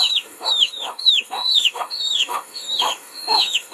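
Young chicks cheeping: a steady run of high, downward-sliding peeps, about three a second.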